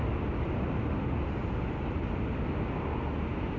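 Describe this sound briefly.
Steady low rumble and hiss of outdoor background noise.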